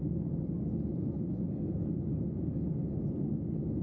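Steady, loud engine and airflow noise inside the cabin of an Airbus A319-132 climbing after takeoff, its IAE V2500 turbofans running at climb power, heard from a window seat beside the wing.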